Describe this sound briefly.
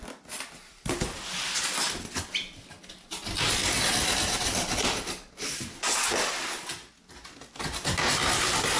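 Long knife sawing through the corrugated cardboard of a shipping box, in about five long scraping cuts with short pauses between. The cuts go down the corners of the outer box so that its oversized sides can be folded in.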